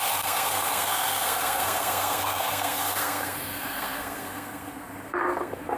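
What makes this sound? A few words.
water pouring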